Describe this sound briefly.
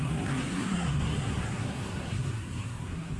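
A motor vehicle passing by.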